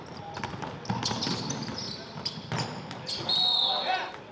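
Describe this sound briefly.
Basketball game on a hardwood gym floor: a basketball bouncing as it is dribbled, with players' voices calling out during play.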